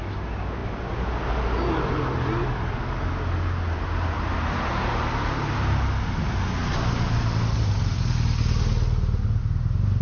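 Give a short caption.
Street traffic: a motor vehicle's engine rumbling low for much of the time.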